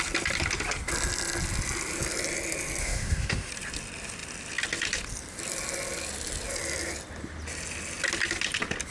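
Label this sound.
garden hose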